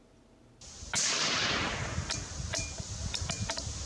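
A single .17 HMR rifle shot from a Savage 93R bolt-action, sudden and loud about a second in, with its report ringing out and trailing off. It is followed by a quick run of sharp clicks.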